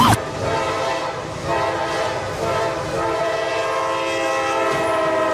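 Diesel locomotive's air horn sounding a long, steady chord of several notes as a warning at a grade crossing. A brief burst of louder noise at the very start cuts off abruptly.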